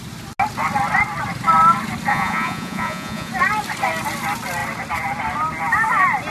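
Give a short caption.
Outdoor street-market background: a steady low rumble.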